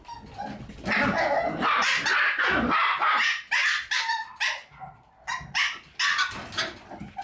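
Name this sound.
puppy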